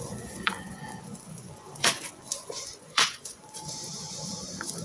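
A hammerstone striking a flint core in flint knapping: two sharp clacks about two and three seconds in, with a few fainter taps around them, as he tries to knock flakes off.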